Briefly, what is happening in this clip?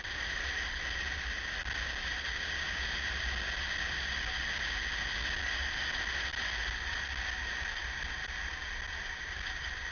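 Onboard sound of a KTM 950 motorcycle riding at speed: steady, heavy wind rumble on the microphone over the running bike, with a steady high-pitched whine.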